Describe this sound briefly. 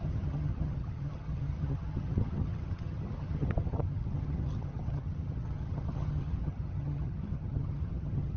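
Wind buffeting the microphone, a steady low rumble, over the faint hoofbeats of a horse cantering on sand.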